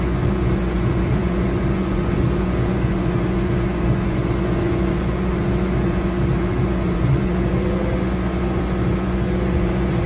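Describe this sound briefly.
Takeuchi compact track loader's diesel engine running steadily while the loader's arms and quick-attach work to hook up a forestry mulcher head, with a few brief sharp metallic sounds along the way.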